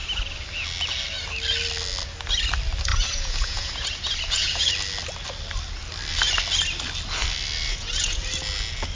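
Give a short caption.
Many short, arching bird calls from around the river, mixed with higher chirps, over a steady low rumble of wind on the microphone.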